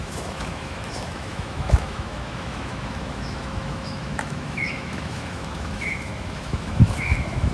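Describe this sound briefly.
Outdoor street sound: scattered knocks and short high chirps.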